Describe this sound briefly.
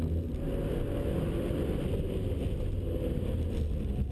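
BMW 1 Series M Coupe's twin-turbocharged 3.0-litre inline-six, heard from inside the cabin, pulling hard under load on a fast lap. Its note rises and falls with speed through the corners.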